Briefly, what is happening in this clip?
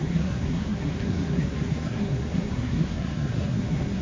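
Steady, loud, low rushing rumble of air from a strong fan or air-conditioning blower.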